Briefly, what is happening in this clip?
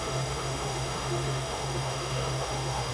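KitchenAid stand mixer running with its dough hook turning through flour: a steady electric motor hum and whine.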